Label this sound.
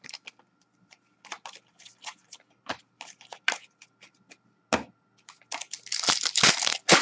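card pack wrapper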